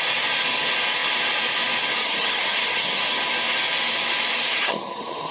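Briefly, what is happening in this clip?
An angle grinder with a cut-off wheel cuts a steel plate. Its whine slides down in pitch as the wheel bites and climbs back as the load eases, several times over.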